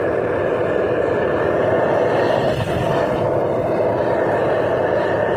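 Propane burner of a FASTTOBUY 6 kg melting furnace burning steadily, a loud, even rush of gas flame firing into the furnace.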